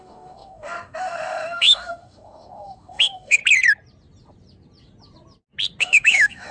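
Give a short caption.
Caged red-whiskered bulbul singing.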